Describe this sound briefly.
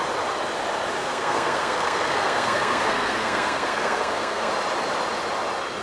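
Electric locomotive hauling a long freight train of double-deck car-transporter wagons past.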